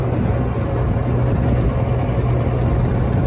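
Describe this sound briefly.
Skid steer loader's engine running steadily at a constant speed, a loud, even low hum.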